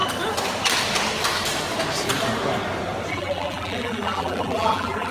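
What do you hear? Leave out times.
Badminton rackets striking a shuttlecock in rallies: a stream of sharp, irregular hits, over the voices of people talking in the hall.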